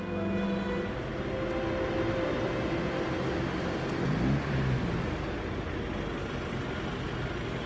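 Car workshop background noise: a steady wash of machinery and vehicle sound, with a short pitched sound that shifts in pitch about four and a half seconds in.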